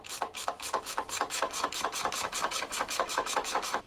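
Ratchet wrench clicking rapidly and evenly, about seven clicks a second, as a bolt is turned out; the clicking stops just before the end.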